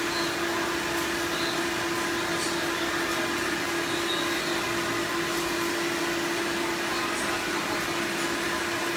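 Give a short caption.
Electric pet-grooming blow dryer running steadily: a constant motor hum over rushing air.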